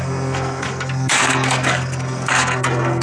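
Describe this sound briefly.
A Foldit folding dock cart of stainless steel, aluminium and plastic being folded down by hand.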